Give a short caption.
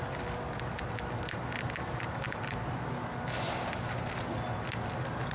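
Eastern chipmunk gnawing and cracking an in-shell peanut.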